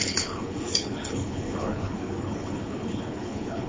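A few light clinks of a metal teaspoon against glass bowls as spice powder is scooped and tipped in, in the first second or so, then quiet room tone.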